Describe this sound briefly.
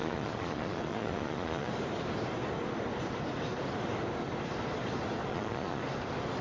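R142A subway train pulling out on elevated track.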